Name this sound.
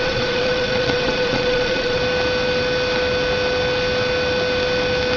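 tone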